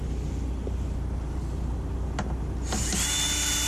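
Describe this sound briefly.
Cordless Ryobi drill/driver running in short bursts as it backs screws out of a metal bracket.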